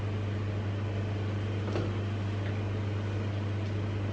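A steady low electric hum from a running motor or fan, unchanging throughout.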